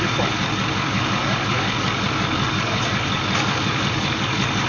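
Wheel-lift tow truck's engine idling steadily with a low, even pulse.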